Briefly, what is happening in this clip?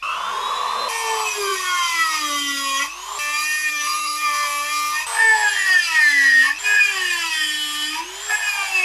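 A handheld rotary tool's cut-off wheel cuts a steel pin, throwing sparks.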